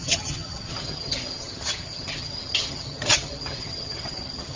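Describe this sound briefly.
A faint, steady high-pitched insect trill.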